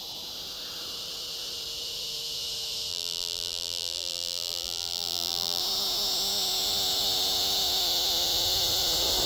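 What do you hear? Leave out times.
Insects buzzing in a dense, steady high-pitched chorus that grows gradually louder.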